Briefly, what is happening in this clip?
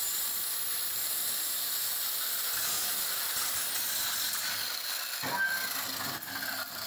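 Angle grinder grinding the rough, torch-cut end of a square steel tube to deburr it: a continuous high-pitched grinding with a steady whine from the disc.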